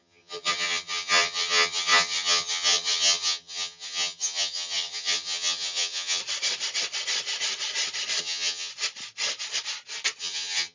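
Handsaw cutting through a foam boar head mannequin, faint quick back-and-forth strokes, about three or four a second, starting about half a second in and running on.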